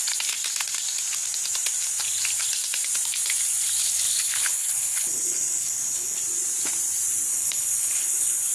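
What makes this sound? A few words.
mud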